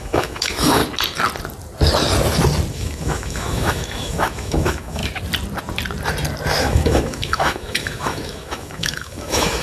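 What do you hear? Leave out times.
Two people eating rice, egg curry and chicken liver and gizzard by hand: chewing, and fingers mixing and scooping food on steel plates, with many small clicks.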